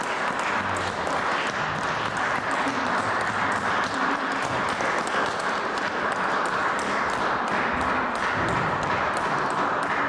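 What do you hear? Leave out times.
Audience applauding steadily, a dense patter of hand claps.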